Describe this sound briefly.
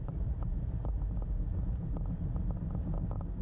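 Steady low road and engine rumble inside a car cruising on a freeway.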